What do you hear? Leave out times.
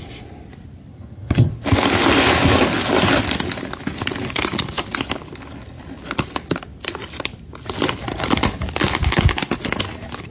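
Tissue paper, bubble wrap and shredded paper filler crinkling and rustling as wrapped items are handled and lifted out of a cardboard box, with many sharp crackles.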